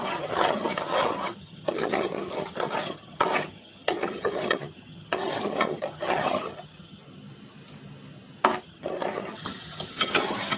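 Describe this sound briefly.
A spoon stirring and scraping through thick mango pulp and sugar in an aluminium pot, in repeated rasping strokes.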